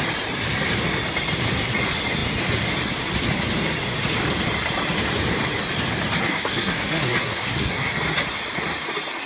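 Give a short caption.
Freight train's container wagons rolling past, their wheels clattering rhythmically over the rail joints.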